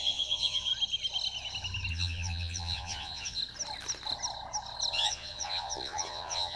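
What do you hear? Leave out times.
Frogs calling in a steady dusk chorus at a waterhole: a dense run of rapid clicks and croaks with a few steady high trills.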